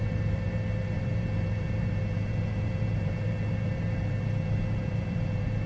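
Steady drone of a helicopter's engine and rotor heard from on board, a low hum with a few steady whining tones above it.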